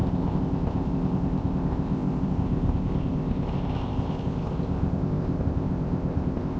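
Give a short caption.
Onboard sound of an open-wheel race car's engine, carbureted under an open air cleaner, running steadily at low pace speed, about 30 to 40 mph, with the engines of the cars around it. Wind buffets the microphone.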